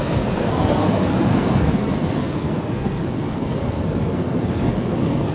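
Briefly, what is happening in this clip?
Surf breaking on a sandy beach.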